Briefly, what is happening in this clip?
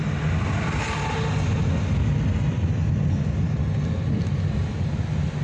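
Car driving on a mountain road, heard from inside the cabin: a steady low engine and road rumble with tyre hiss.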